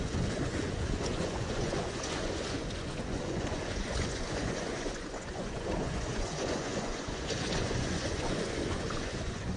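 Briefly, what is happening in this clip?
Wind buffeting the microphone over waves washing and splashing against jetty rocks, a steady rush that swells and eases.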